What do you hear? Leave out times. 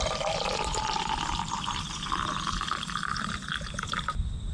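Coffee being poured into a cup: a few clicks early on.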